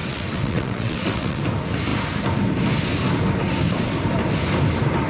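BR Standard Class 4MT 2-6-4 tank steam locomotive 80097 on the move, its exhaust beating softly about one and a half times a second over a constant rush of steam.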